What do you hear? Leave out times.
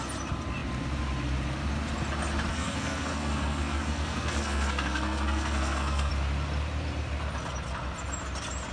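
Heavy diesel earthmoving machinery running under load.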